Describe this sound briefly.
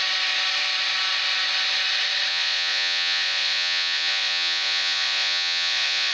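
A 775 DC spindle motor on a homemade CNC router running with a steady high-pitched whine, its small bit cutting a circular groove into wood.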